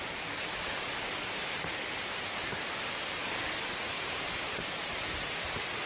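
Steady rushing of Benton Falls heard from the trail, with a few light footfalls on the rock steps and dirt path.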